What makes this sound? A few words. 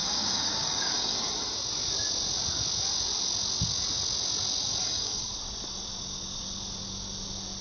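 cicadas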